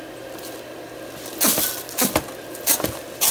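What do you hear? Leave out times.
A pet rabbit sneezing repeatedly: short, sharp sneezes, often two or three in quick succession.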